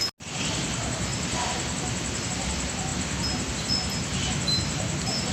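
Oriental magpie-robin calling with short, high whistled notes. A few clearer notes open it, the sound drops out for an instant, and faint scattered notes follow over a steady background hiss.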